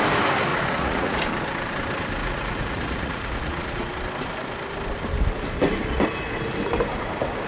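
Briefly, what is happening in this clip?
381-series train cars rolling slowly past with their wheels squealing on the rail.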